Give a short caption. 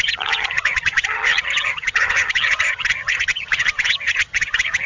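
Coturnix quail calling in a dense, continuous chatter of rapid clicks and short squawky calls that overlap one another.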